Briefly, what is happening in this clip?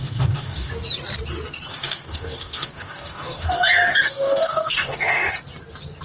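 Aviary birds calling.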